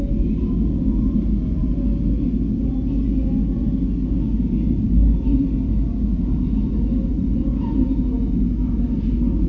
El Raval, Barcelona, Spain - atelier resonance
moving around room with telinga stereo mic. Bass resonances of the ambient noise around.
This is a sound from the Raw Materials performance and video: part of
España, European Union